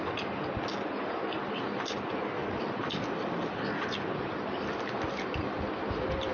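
Eating by hand: scattered small clicks and smacks as fingers mix rice on a plate and the eater chews, over a steady hiss.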